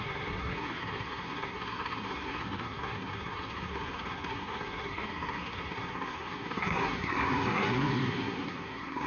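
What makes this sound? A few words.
fire engine siren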